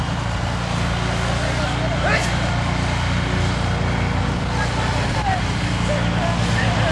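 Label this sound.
lawnmower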